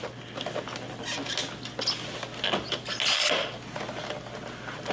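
Clear plastic blister packaging crackling and clicking as it is worked loose from its cardboard backing card, with a louder crinkling rustle about three seconds in.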